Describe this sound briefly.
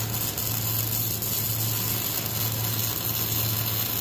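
Wire-feed (MIG) welding arc on steel: a steady crackling sizzle over a low hum, with a few short louder surges.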